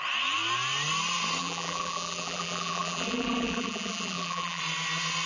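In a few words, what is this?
quadcopter drone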